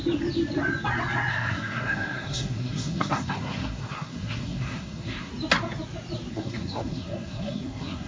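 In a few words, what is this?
birds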